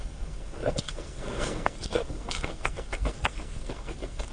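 Close-miked eating sounds of chewing chocolate mille-crêpe cake: quick wet mouth clicks and smacks, several a second.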